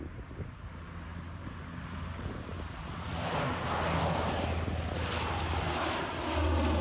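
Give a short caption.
Four-engine turboprop aircraft making a low flyby. The drone of its engines and propellers grows steadily louder as it closes in.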